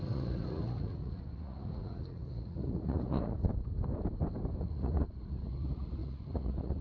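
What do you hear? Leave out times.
Wind rumbling on the microphone, with indistinct voices and motorcycle engines running in the background.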